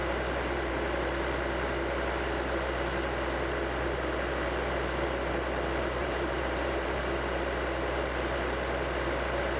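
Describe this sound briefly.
Engine of an Al-Jon Model 400 logger/baler idling, a steady low hum that does not change.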